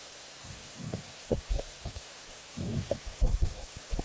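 A few dull, low thumps and knocks at irregular moments, the loudest pair about three and a half seconds in.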